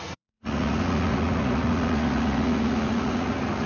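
City transit bus idling at the stop: a steady engine hum with one strong held low tone that does not change. It starts after a short silent break just under a second in; before the break, a brief rush of running water from a small waterfall.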